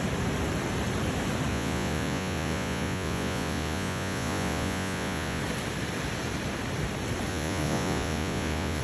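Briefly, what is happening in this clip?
Steady rushing noise of ocean surf breaking on a beach, even and unbroken throughout.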